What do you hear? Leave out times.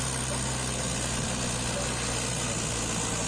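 Mahindra 575 tractor's diesel engine running under load as it hauls a sand-laden trolley through deep, soft sand.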